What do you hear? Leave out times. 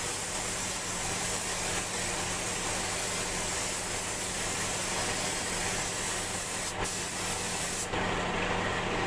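Paint spray gun hissing continuously with a steady low hum underneath.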